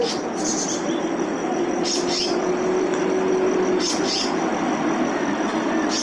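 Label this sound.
chirping animal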